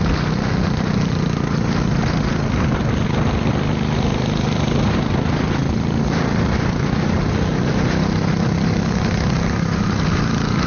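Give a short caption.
Go-kart engine running hard at racing speed, heard up close from on board, its note rising and falling a little through the corners.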